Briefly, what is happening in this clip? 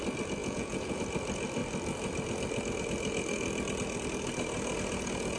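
A vehicle engine running steadily amid road and traffic noise.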